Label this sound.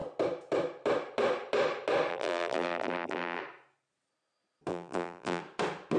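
staple gun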